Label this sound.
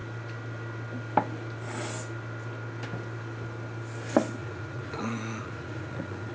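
hum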